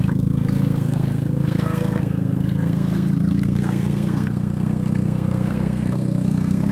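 Shallow water flowing down a concrete irrigation canal, rushing around the legs of people wading through it: a loud, steady low rumble of moving water.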